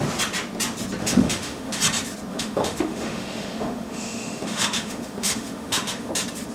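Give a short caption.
A marker writing on paper: a quick run of short scratchy strokes as numbers and fractions are written out.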